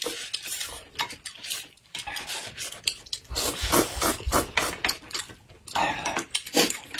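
Close-miked eating sounds: noodles slurped from a bowl, with a long slurp about three seconds in, mixed with chewing and the clicks of chopsticks and a spoon against bowl and glass.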